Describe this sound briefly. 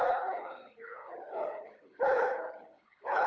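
Shelter dogs barking in a kennel block.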